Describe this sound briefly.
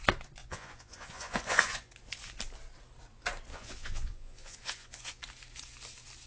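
Foil-wrapped trading card packs being handled and shuffled by hand: irregular crinkling rustles and scattered light clicks.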